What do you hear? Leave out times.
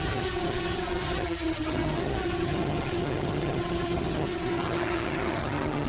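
A 5-inch FPV racing quadcopter's Multistar Elite brushless motors and propellers whine at a steady pitch, with air rushing over the on-board microphone.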